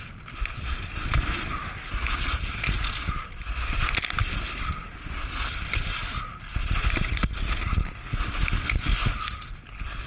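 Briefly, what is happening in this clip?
Alpine skis scraping and carving on hard-packed snow at speed through giant slalom turns, the hiss swelling and fading with each turn, with scattered sharp clicks.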